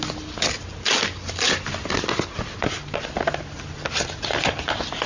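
Paper mailing envelope being torn open by hand: a series of short rips and crinkles, the loudest a little after half a second in.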